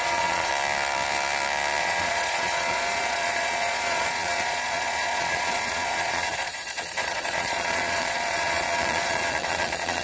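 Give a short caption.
The small single-cylinder engine of an 80cc Wildcat PK80 minibike running steadily under way.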